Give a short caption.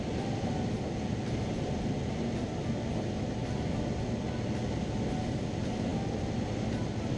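Cessna 172's piston engine and propeller running steadily in cruise flight, a constant drone heard inside the cabin.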